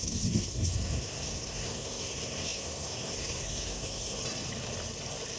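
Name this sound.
water tap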